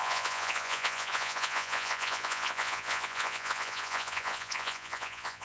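Audience applauding, with a few cheering shouts at the start; the clapping eases off and dies away just before the end.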